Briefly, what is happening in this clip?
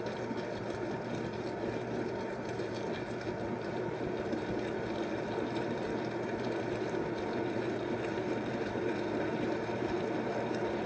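Yeongyangwang baby-food porridge maker's blender blade motor running steadily, grinding rice and water into porridge.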